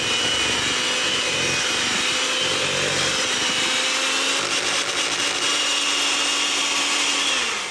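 Electric hand mixer running steadily, its beaters churning a thick peanut butter and cream cheese pie filling, with a brief rattling about four and a half seconds in. Near the end it is switched off and winds down, its whine falling in pitch and fading away.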